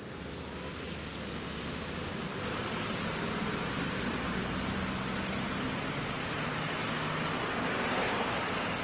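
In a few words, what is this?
road traffic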